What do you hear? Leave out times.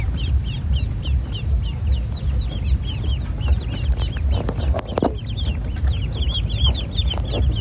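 Ducklings peeping: bursts of rapid, high, short chirps that come and go, over a steady low rumble.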